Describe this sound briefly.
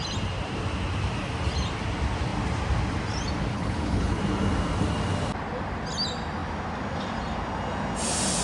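Metro Trains Melbourne High Capacity Metro Train electric sets running through station platforms.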